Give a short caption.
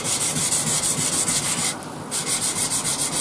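Puukko blade stroked back and forth on a worn 600-grit abrasive grinder belt clamped to a board: runs of quick, hissy scraping strokes, broken by short pauses several times.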